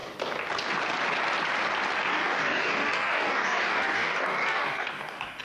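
Snooker audience applauding, building about half a second in and dying away near the end, after a few sharp clicks of snooker balls at the start.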